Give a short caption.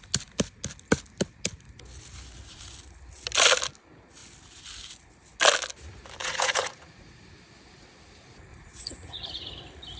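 Runs of sharp clicks and crackles with a few louder bursts.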